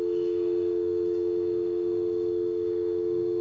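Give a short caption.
Telephone dial tone from the video phone's loudspeaker: two steady tones sounding together without a break, the phone waiting for a number to be dialled.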